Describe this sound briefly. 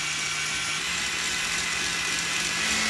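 KitchenAid stand mixer running with its wire whisk beating eggs and palm sugar in a steel bowl.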